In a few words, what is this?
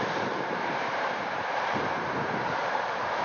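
train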